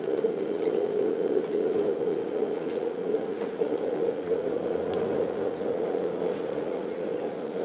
from/behind window, Mladinska, Maribor, Slovenia - soft rain, cafetiera
3 March 2014